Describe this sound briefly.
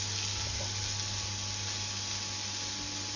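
Steady hum with an even hiss over it, as meat fries in a cast-iron grill pan on the hob.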